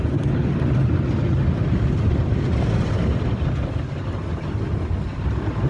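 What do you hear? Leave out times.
Automatic car wash heard from inside the car's cabin: cloth brushes scrubbing over the windshield and body, with water spraying on the glass and roof.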